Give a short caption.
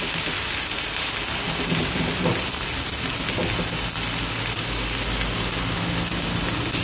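Sliced onions and garlic frying in hot olive oil in a nonstick pan, with a steady sizzle, while a wooden spoon stirs them and now and then knocks against the pan.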